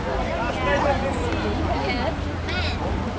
neoscenes: walking the water fountain